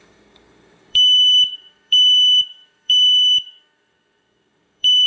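Ionization smoke detector sounding its alarm on test: a loud, high-pitched beep starting about a second in, three beeps about a second apart, a pause, then the next group beginning near the end. This is the temporal-three pattern of a smoke alarm signalling evacuation.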